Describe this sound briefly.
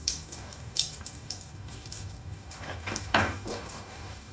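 Scattered metallic clinks and knocks of hand tools and parts on an engine block during teardown, irregular and a few loud, over a steady low hum.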